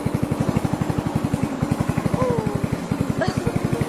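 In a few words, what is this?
boat engine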